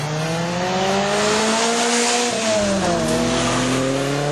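Sports car engine accelerating past, its note climbing, dropping at a gear change about three seconds in, then climbing again, with a rush of road noise loudest as it goes by.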